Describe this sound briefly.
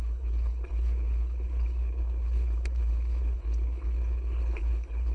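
Wind buffeting the microphone of a bicycle-mounted GoPro while riding, a steady loud low rumble, with tyre noise on the pavement and a few faint rattles.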